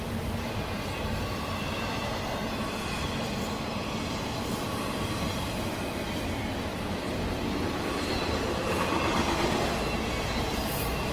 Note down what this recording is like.
Castlewood State Park. Recording from about 60 feet (18 meters) away of two freight trains crossing bridge over road. A train first passes from West to East followed almost immediately by one going the other direction.